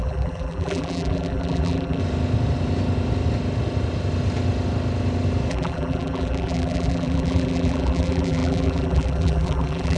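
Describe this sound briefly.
MTD Yard Machines 17.5 hp riding lawn mower's engine running steadily as the mower is driven around, a constant low hum at an even level.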